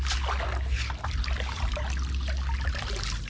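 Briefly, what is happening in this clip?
Water streaming, splashing and dripping off a foldable mesh net trap as it is lifted out of the water and shaken, over a steady low rumble.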